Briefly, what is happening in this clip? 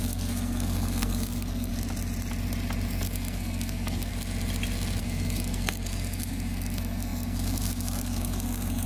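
Stick-welding arc crackling and sizzling as a weld pass is run over a crack in a leaking steel water pipe, over a steady engine hum.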